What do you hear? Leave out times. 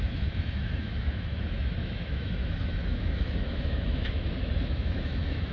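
Freight train cars (boxcars, tank cars and covered hoppers) rolling past close by: a steady, heavy rumble of steel wheels on the rails.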